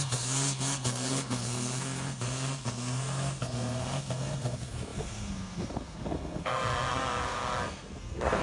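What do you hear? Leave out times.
A 5.9-litre Cummins 6BTA turbo-diesel with a BorgWarner S366SX-E turbo runs flat out under full load as it pulls a sled, holding a steady pitch.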